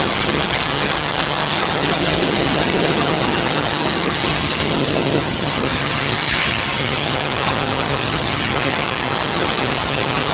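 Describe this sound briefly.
Wind buffeting the microphone over the rush and splash of water along the hull of a sailing yacht heeled over and moving under sail, a steady noise throughout.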